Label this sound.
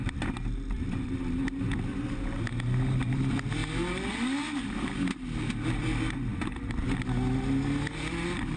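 race car engine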